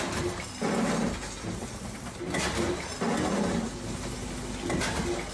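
Ilapak vertical bagging machine cycling. Three times, about two and a half seconds apart, a charge of small hard product rattles down the stainless steel funnel and forming tube, with sharp mechanical clacks and short hums between the drops.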